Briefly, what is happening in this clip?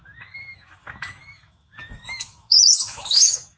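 Baby macaque giving rapid, high-pitched squealing cries in quick runs with short pauses, the distress calls of a hurt infant. A few low rustles and bumps come from the undergrowth.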